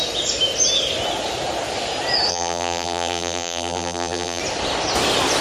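Outdoor ambience: a steady low rushing noise with scattered short bird chirps, the noise growing louder about four and a half seconds in.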